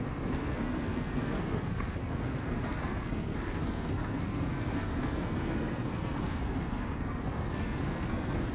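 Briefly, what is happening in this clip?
Dualtron Thunder electric scooter riding along at speed: wind buffeting the microphone over the hum of its tyre rolling on rough asphalt, a steady dense rush with no let-up.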